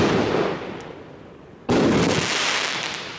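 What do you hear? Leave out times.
Super Power Burst Open 50 mm firework cake firing its shots.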